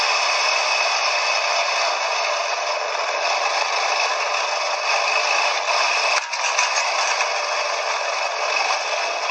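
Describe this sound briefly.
Quad bike riding a rough dirt trail: a steady, dense rattling and clattering, with little clear engine note standing out.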